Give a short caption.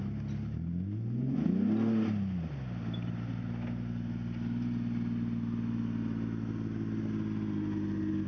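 2000 Ford Explorer's engine working up a dirt hill.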